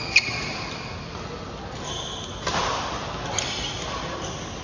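Badminton shoes squeaking on an indoor court floor several times, with two sharp racket-on-shuttlecock hits right at the start and a short scuffling burst about three seconds in.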